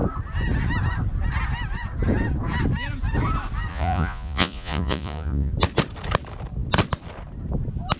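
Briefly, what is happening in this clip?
A large flock of snow geese calling constantly overhead, a dense clamour of many overlapping honks.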